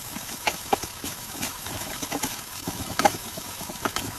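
Flat spatula stirring a thick cashew fudge mixture in a stainless steel pot, with irregular scrapes and knocks against the pot about two or three times a second over faint sizzling of ghee, as the water cooks off.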